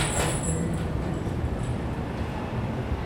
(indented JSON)
{
  "title": "碧潭食堂, Xindian Dist., New Taipei City - At the door of the restaurant",
  "date": "2015-07-28 15:18:00",
  "description": "At the door of the restaurant, Traffic Sound, Thunder, Raindrop sound\nZoom H2n MS+ XY",
  "latitude": "24.96",
  "longitude": "121.53",
  "altitude": "20",
  "timezone": "Asia/Taipei"
}